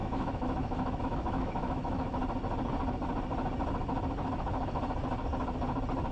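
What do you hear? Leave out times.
Narrow-gauge steam locomotive running along the line, heard from a camera mounted on the engine itself: a steady, loud rumble of running gear and wheels on rail with a constant hum.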